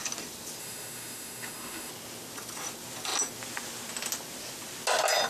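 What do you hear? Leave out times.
Scattered metal clicks and clinks as the vise of a lathe milling attachment is loosened and a steel shaft is taken out of its jaws.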